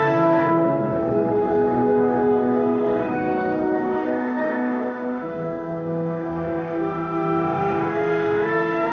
Canesianum Blasmusikkapelle Mariahilf/St. Nikolaus, vogelweide, waltherpark, st. Nikolaus, mariahilf, innsbruck, stadtpotentiale 2017, bird lab, mapping waltherpark realities, kulturverein vogelweide